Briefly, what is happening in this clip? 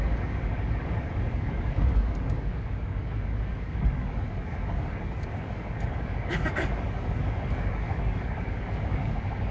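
Steady low road and tyre noise with engine hum inside a car's cabin while driving at highway speed.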